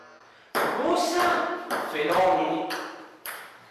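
Table tennis ball clicking sharply in a run of hits on the paddles and the table, with voices mixed in.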